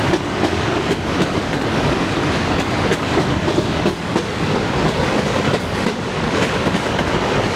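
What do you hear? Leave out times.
Autorack freight cars rolling past, their steel wheels clattering over rail joints in a steady rumble with frequent sharp clicks.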